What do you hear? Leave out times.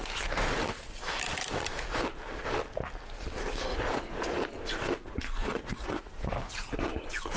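Frozen ice block bitten and chewed close to a clip-on microphone.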